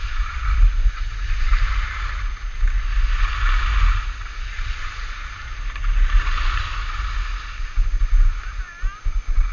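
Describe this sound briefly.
Wind buffeting a camera microphone during a downhill ski run, a steady low rumble.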